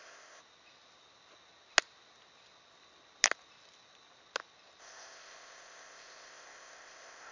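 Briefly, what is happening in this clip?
Flint point being pressure-flaked.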